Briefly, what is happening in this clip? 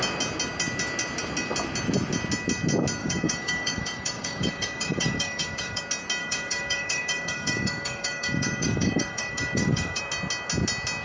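Freight train moving away down the line, its wheels thumping over rail joints.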